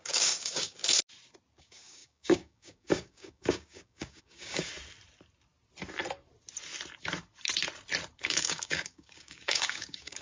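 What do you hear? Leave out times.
Hands squeezing and kneading slime, with quick popping clicks and crackling as trapped air bursts and the slime stretches.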